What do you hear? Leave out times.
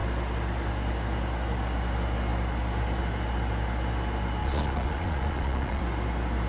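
Steady low droning hum of a running electric machine.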